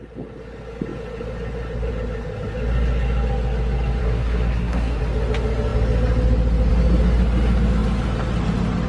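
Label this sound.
car engine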